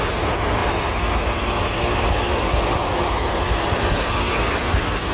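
Steady low rumble with a hiss over it, even throughout and with no distinct events.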